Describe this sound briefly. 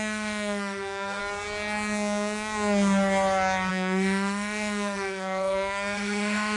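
Small two-stroke glow engine of a control-line model airplane running at full throttle in flight. Its pitch rises and falls over and over as the plane circles and manoeuvres.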